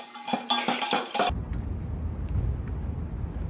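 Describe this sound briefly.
Cutlery and dishes clinking, with a few sharp clicks, while someone eats.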